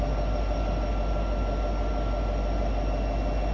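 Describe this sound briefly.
EMD SD70ACe diesel-electric locomotive running steadily at high idle: its 16-cylinder two-stroke diesel gives a continuous drone with several held tones.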